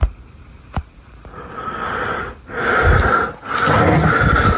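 Two small clicks, then a person breathing out heavily close to the microphone, three long breaths about a second each, the last two louder.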